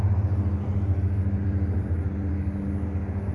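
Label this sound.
vehicle engine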